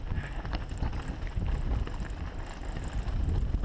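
Mountain bike ridden fast on a dirt trail, heard from an action camera: wind buffets the microphone in a heavy rumble, while the tyres and bike give many quick clicks and rattles over rough ground.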